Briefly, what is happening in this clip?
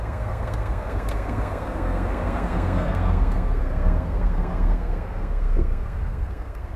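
Off-road 4x4 engines running as they drive through deep snow.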